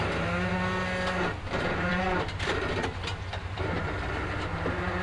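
Off-road rig's suspension creaking as it flexes crawling over rock: several long creaks, each held at a steady pitch for up to about a second, the squeak of dry joints in need of lubricant. The engine runs low underneath.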